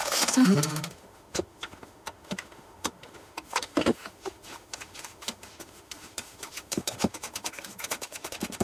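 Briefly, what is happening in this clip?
Wire whisk clicking and scraping against a stainless steel mixing bowl while stirring a creamy filling, in irregular taps.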